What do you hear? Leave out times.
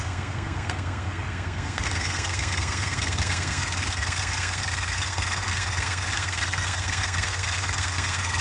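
Handheld power tool spinning a rubber eraser wheel against painted RV fibreglass, stripping leftover mask adhesive.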